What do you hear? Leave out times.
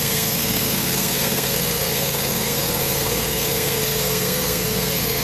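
Pressure washer engine running steadily, with the constant spray hiss of a rotary surface cleaner's jets on concrete.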